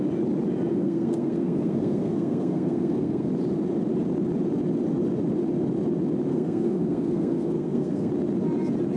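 Steady cabin roar of a Boeing 737-300 in flight: its CFM56-3 turbofan engines and the airflow over the fuselage, heard from a window seat as an even, deep rushing noise.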